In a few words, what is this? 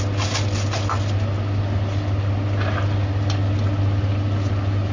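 simmering pot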